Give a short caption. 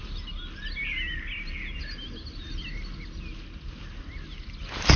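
Spinning fishing reel being handled and cranked, with mechanical clicking and rattling from its gears.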